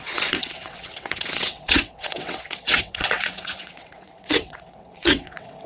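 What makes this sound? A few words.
slime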